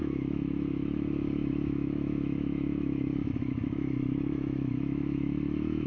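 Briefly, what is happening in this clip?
Welsh Pit Bike's small single-cylinder four-stroke engine running steadily under load on a dirt trail.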